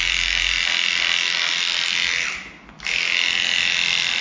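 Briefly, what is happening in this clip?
Electric dog-grooming clipper running steadily as it shaves matted fur off a cocker spaniel's leg.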